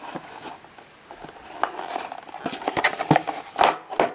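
Small cardboard toy boxes handled in the fingers, with light rustling and small taps, then two sharp knocks near the end as a box is set down against a wooden tabletop.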